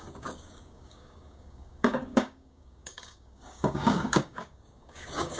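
Laser-cut wooden panels of a 3D printer frame kit being handled, clacking and knocking against each other: two sharp clacks about two seconds in, another a second later, a quick cluster of knocks around four seconds, then softer shuffling near the end.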